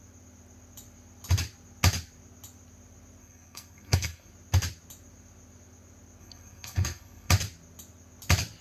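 Sharp clicks of computer input, from a mouse and keyboard, about eight of them, mostly in pairs about half a second apart, over a faint steady hum.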